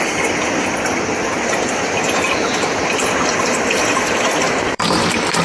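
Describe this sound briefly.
Water trickling from a plastic spring pipe onto rocks, steady and fairly faint.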